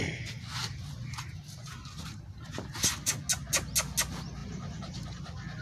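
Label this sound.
dog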